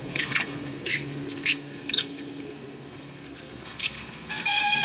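Macaques calling at a feeding: a series of short, sharp high squeaks, then near the end one clear, steady-pitched call lasting about half a second, over a steady low hum.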